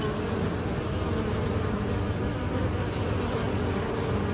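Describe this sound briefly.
Many honeybees buzzing as they fly in and out of a hive entrance: a steady, dense hum of many overlapping wingbeat tones drifting up and down in pitch, the sound of busy foraging traffic.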